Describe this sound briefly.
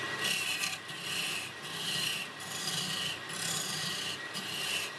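Wood being scraped by hand in rapid repeated strokes, rasp- or sandpaper-like, with a faint steady hum underneath.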